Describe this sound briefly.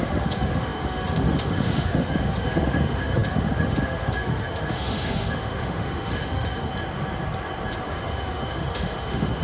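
Union Pacific intermodal freight train's cars rolling slowly past: a steady low rumble with irregular clicks of wheels over the rail joints and a thin steady whine from the wheels.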